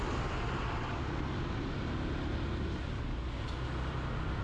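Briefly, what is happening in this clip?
Motorcycle running steadily while being ridden along a city road, with road and traffic noise around it.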